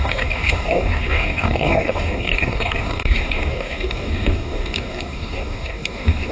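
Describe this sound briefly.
Muffled underwater sound of water moving around a submerged camera: a steady low rumble and hiss.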